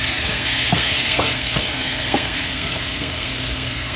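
Ground meat frying in a skillet, a steady sizzle with a few faint light ticks in the first couple of seconds.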